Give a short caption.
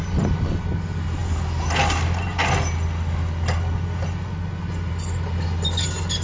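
Excavator's diesel engine running steadily while its bucket breaks into a masonry wall.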